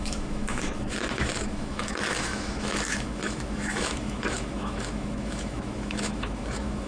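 A pencil being sharpened: faint, irregular crunching scrapes in short strokes, thickest in the first half and thinning out toward the end.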